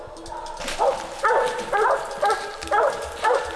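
A cur squirrel dog barking steadily at a tree, about two barks a second beginning a second in: the tree bark of a dog that has a squirrel treed.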